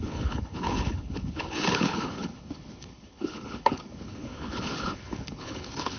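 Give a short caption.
A dog nosing into and pushing a folded cardboard box of treats: cardboard rustling, crinkling and scraping over asphalt in irregular bursts, with a few sharp knocks.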